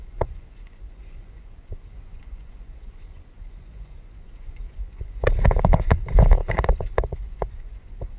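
Mountain bike clattering and rattling as it rides over a bumpy dirt trail, over a low rumble of wind and tyres. About five seconds in comes a dense burst of rattling lasting about two seconds, followed by scattered sharp ticks.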